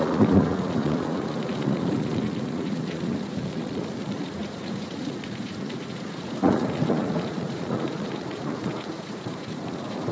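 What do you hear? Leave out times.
Thunderstorm: steady rain with rolling thunder.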